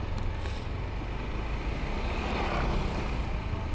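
Motorcycle riding slowly along a city street, heard from the rider's onboard microphone: a steady low rumble of the engine and road noise, with a brief swell of noise a little past halfway.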